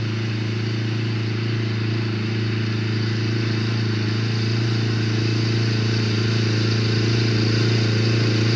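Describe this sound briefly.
Engine of a self-propelled crop sprayer running steadily as it drives over the field, growing louder as it approaches.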